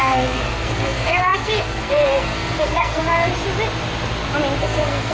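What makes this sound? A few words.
wrench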